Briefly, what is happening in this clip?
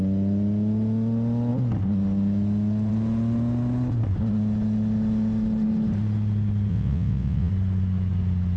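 Yamaha MT-09 Tracer's three-cylinder engine through an Akrapovic exhaust, idling.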